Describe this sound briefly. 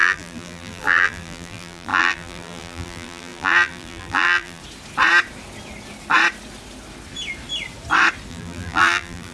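Mallard hen quacking.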